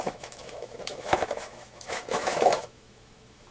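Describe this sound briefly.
Cardboard retail box being opened and handled: irregular rustling and scraping of the flaps.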